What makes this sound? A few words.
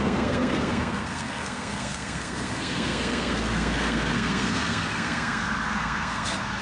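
branches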